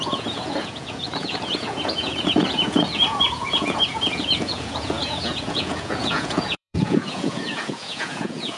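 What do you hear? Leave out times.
Ducklings and chicks peeping as they peck at feed, in quick trains of high, rapid peeps over a constant chatter of smaller calls.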